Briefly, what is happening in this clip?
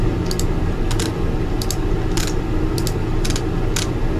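Irregular light clicks from a computer mouse and keyboard, a dozen or so, several in quick pairs, over a low steady hum.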